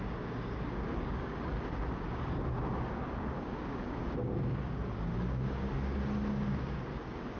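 Steady low rumble of city traffic, with a sudden louder sound about four and a half seconds in, followed by a low held tone for about two seconds.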